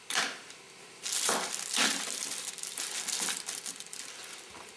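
Handling noise: about four short clicks and rustles, the loudest about two seconds in.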